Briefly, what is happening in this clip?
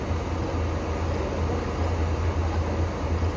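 A vehicle engine running steadily, a low, even rumble with no change in speed.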